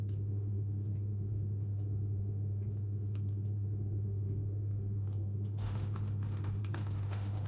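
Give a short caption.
Plastic bag of grated cheese crinkling in several short bursts as it is handled and cheese is sprinkled over mussels on a baking tray, over a steady low hum.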